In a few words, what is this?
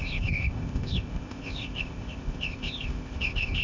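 chicken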